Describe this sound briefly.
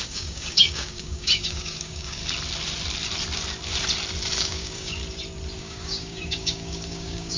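A stream of water pattering and splashing onto the leaves and soil of potted plants, a steady hiss broken by many small splashes.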